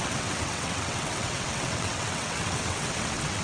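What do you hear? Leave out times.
Waterfall and fast-moving creek water making a steady, even rush, with a few brief knocks scattered through it.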